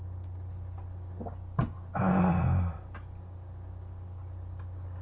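A sharp clink of a metal utensil against a saucepan, then a short, loud throaty vocal noise lasting under a second, followed by a few lighter utensil clicks. A steady low hum runs underneath.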